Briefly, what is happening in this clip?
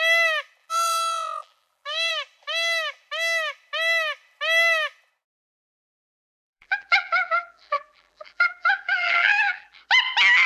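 An animal calling: about a dozen short, evenly paced calls, each rising and falling in pitch.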